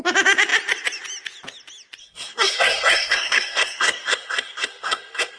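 High-pitched laughter in quick 'ha-ha' pulses: a short burst, a brief pause, then a longer run that trails off.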